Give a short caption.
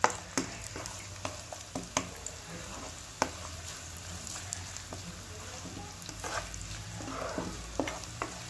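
Chopped onions frying in oil in a non-stick wok, sizzling steadily while a plastic spatula stirs them, with irregular sharp taps and scrapes of the spatula against the pan.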